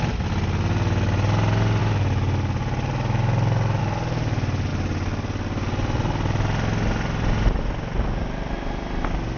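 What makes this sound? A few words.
motorcycle engine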